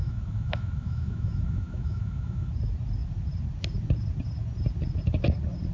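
A cricket chirping steadily, about two short high chirps a second, over a low rumble. A few sharp clicks sound about half a second in and between three and a half and five and a half seconds in, the loudest near the end.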